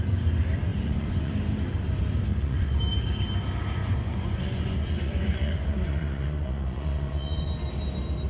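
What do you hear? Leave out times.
Manifest freight train led by Union Pacific diesel locomotives passing at a distance: a steady low rumble of engines and rolling cars, easing off slightly as it goes.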